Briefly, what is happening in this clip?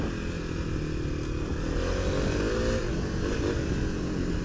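2023 Kawasaki KLX300's single-cylinder four-stroke engine running steadily while riding a dirt trail, its revs climbing and easing with the throttle, with about three clear rises in pitch.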